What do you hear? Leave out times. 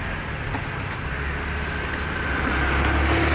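A motor vehicle passing on the road.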